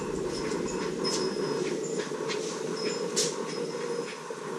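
Steady low mechanical hum with scattered light clicks and ticks.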